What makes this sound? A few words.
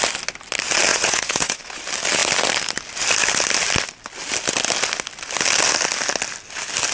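rustling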